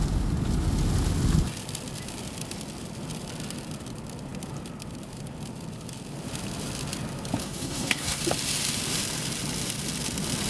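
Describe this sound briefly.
Strong wind blowing on the microphone: a deep rumble under a crackling hiss with scattered sharp ticks.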